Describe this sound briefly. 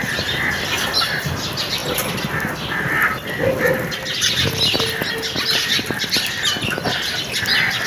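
Budgerigars chattering in a continuous twittering warble of quick chirps.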